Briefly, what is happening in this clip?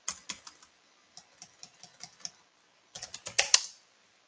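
Keys tapped on a computer keyboard in short, irregular runs.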